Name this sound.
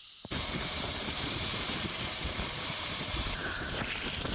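zipline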